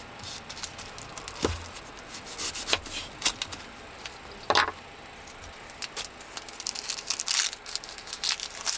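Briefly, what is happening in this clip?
Dry papery skin being peeled off a red onion by hand, crackling and rustling in short crisp bursts, with about four knocks on a wooden cutting board.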